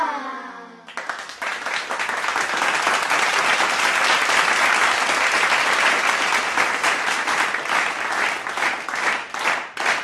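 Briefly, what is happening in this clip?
Crowd cheering and applauding.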